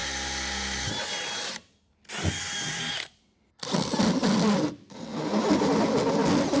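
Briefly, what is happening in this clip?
Cordless drill boring a pilot hole through the shop wall.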